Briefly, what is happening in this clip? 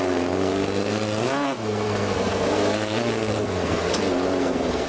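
Volkswagen Baja Bug's air-cooled flat-four engine revving under load on a rough dirt trail.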